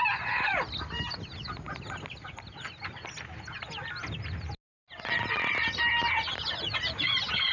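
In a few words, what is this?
chicks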